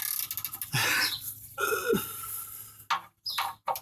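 A 3/8-inch-drive ratchet on the oil pan drain plug clicks quickly as it is worked back and forth to break the plug loose. After that come short grunt-like throat noises of effort and a few sharp knocks.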